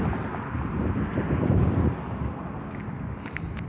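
Wind buffeting the microphone: an uneven rumble that eases about two seconds in, with a few faint clicks near the end.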